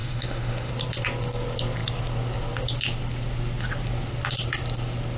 Sound effects > Human sounds and actions
Lotion being squelched in hand recorded on my phone microphone the OnePlus 12R